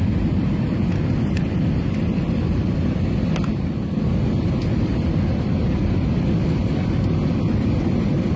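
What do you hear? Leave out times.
Steady low rumble of a jet airliner's engines and rushing air, heard inside the passenger cabin on final approach to landing.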